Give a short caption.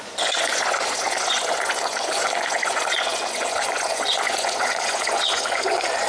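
Water poured from a clay jug into a glass bowl, splashing in two spells.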